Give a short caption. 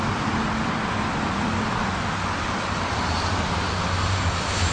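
Road traffic ambience: a steady wash of vehicle engines running and passing.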